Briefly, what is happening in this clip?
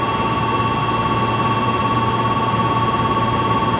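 Railway platform background of steady hum and hiss.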